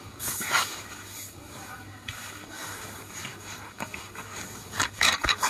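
A plastic DVD case being handled: a brief rustling slide early on, then a sharp snap and a few smaller clicks about four and a half seconds in as the case is opened.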